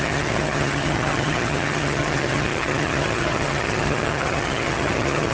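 Steady road noise while riding a motor scooter in slow, dense traffic: an even rush of engine and traffic sound with no distinct events.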